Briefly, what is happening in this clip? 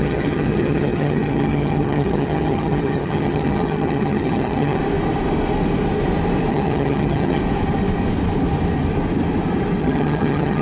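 Empty coal cars of a CSX freight train rolling past close by: a steady rumble and clatter of steel wheels on the rails.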